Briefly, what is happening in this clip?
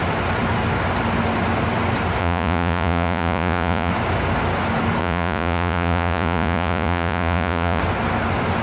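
KiHa 183 series diesel multiple unit standing at the platform with its diesel engines idling, a steady low hum.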